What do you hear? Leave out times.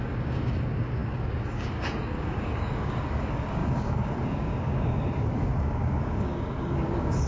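Steady road and engine noise heard from inside a moving car's cabin, dominated by a deep low rumble.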